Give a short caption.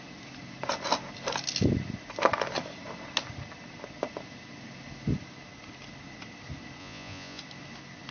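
Plastic case of a Toshiba AM/FM tuner pack being handled and turned over in the hands.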